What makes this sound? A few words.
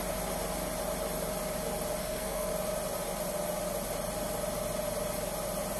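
car engine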